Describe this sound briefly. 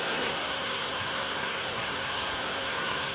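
Hegner scroll saw cutting a bevel in thin wood with a dust extractor running through its hose.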